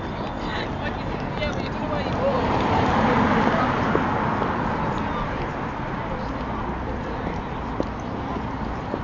Soundscapes > Urban
newcastle quayside walk
Recording of a stroll down the quayside area of Newcastle-Upon-Tyne. 2019. Recorded on a Zoom H2n.
ambience, cars, city, footsteps, lighttraffic, newcastle, summer, uk, voices